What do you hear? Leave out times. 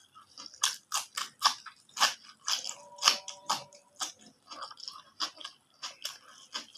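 Close-miked eating: a person chewing mouthfuls of rice and scrambled egg, with many small wet mouth clicks, smacks and some crunching. Fingers mix the food on a steel plate in between.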